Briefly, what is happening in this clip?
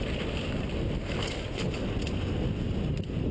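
Wind buffeting a helmet-mounted GoPro's microphone as a Foes DHS downhill mountain bike rolls fast down the trail, with tyre noise and scattered rattles and clicks from the bike.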